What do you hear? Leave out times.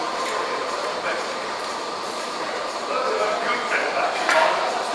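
Gym background: a steady murmur of distant voices.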